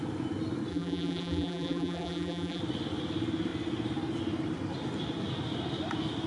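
A steady low engine drone, with a steady high buzz over it.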